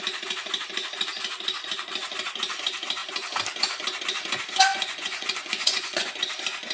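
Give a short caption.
Alcohol-fired miniature model steam engine running fast: a rapid, even clatter of piston strokes and exhaust puffs.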